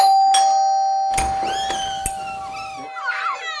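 A two-note doorbell chime, each note ringing on and slowly fading, followed from about one and a half seconds in by a series of short pitched yelps.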